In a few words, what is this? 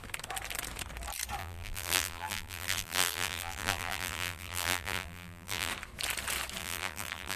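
plastic packaging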